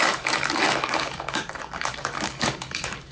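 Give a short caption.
Crinkly packaging being handled and opened by hand: a fast, irregular run of crackles and rustles.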